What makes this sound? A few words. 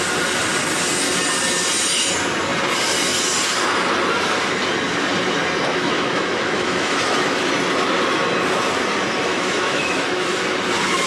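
freight train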